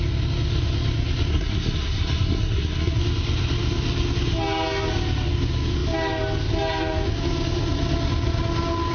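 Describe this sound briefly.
Diesel locomotives of a Canadian Pacific freight train approaching, their rumble slowly growing louder.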